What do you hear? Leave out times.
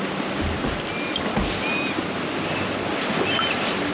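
Steady rush of breeze on the microphone by the lake.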